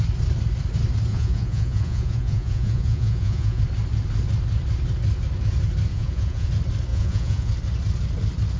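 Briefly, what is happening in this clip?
SAAB B17A's 14-cylinder Twin Wasp radial engine idling steadily with its propeller turning, getting slightly quieter over the half-minute.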